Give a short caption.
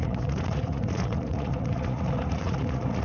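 Wind buffeting the phone's microphone during a ride in an open vehicle, over the steady drone of its engine.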